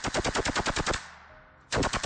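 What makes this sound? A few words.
machine gun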